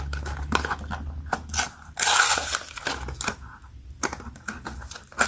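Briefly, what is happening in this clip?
A small cardboard blind box being handled and torn open: fingers tapping and scraping the card.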